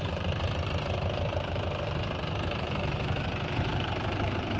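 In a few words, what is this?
tractor engine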